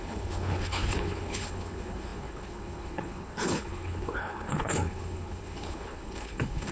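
Wooden bee frames being handled in a plastic nuc box: a few short knocks and scrapes, the loudest about four and a half seconds in, over a low hum of honeybees.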